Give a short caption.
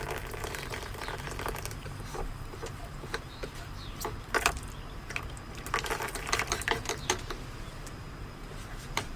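Hot water poured from a metal camping pot into a metal mug and bowl in a few stretches, with sharp clinks of metal cookware and utensils in between. A steady low hum runs underneath.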